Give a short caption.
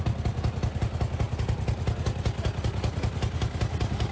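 Engine of a century-old veteran car running at idle, with a rapid, even putt-putt of firing beats.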